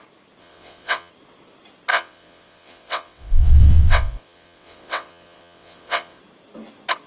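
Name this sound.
clock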